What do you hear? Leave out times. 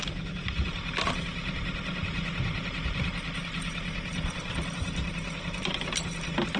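Boat's outboard motor running steadily at trolling speed, a low even hum.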